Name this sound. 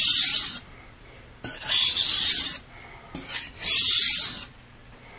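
knife sharpening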